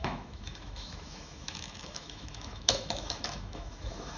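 Scattered light clicks and taps as a thin stick and paper are handled on a wooden tabletop, the sharpest tap about three seconds in.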